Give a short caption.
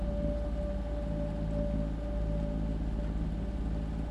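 Steady low drone of a sailboat's inboard engine running.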